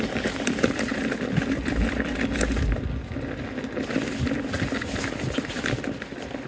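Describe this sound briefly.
KingSong KS-18XL electric unicycle rolling along a dirt and gravel trail: steady crackling and crunching of the tyre over small stones, with a steady low hum underneath.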